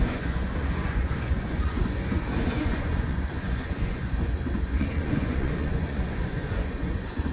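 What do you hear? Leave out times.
Tank cars of a long freight train rolling past: a steady low rumble of steel wheels on rail.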